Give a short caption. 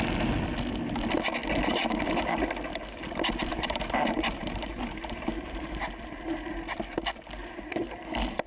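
Mountain bike clattering and rattling over a rough forest trail, with many sharp knocks.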